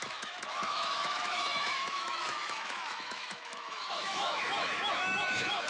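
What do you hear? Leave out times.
Crowd cheering and shouting at a boxing match, with repeated thuds of punches landing.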